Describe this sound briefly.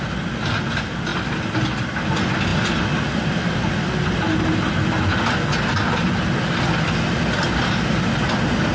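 Diesel engines of JCB 3DX backhoe loaders running steadily under load while a steel backhoe bucket digs through broken concrete and rubble, with several sharp clanks and knocks of metal on concrete.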